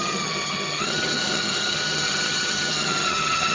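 Cordless drill running steadily as it bores a hole into a pressboard board. Its motor whine steps up in pitch about half a second in.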